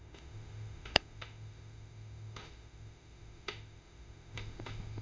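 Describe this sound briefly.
Weight-driven wooden escapement ticking.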